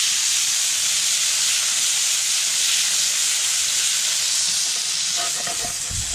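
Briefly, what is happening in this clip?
Meat sizzling loudly and steadily on a hot grill over a campfire, after being turned.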